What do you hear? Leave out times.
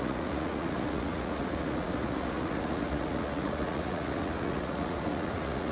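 Heliot KnitDry natural-gas-heated tensionless relax dryer running: a steady rushing noise of its hot-air fans, with a low hum underneath.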